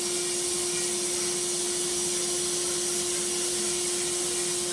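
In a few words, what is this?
shop vacuum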